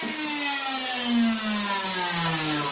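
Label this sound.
oscillating tool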